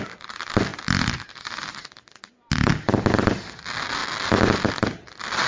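Aerial firework shells bursting in quick succession: sharp bangs, several a second, each followed by crackling. Near the end comes a longer stretch of dense crackling from glittering crackle stars.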